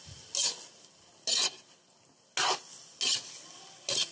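A metal spoon scraping and stirring chicken pieces in a metal wok: five short scrapes, roughly a second apart.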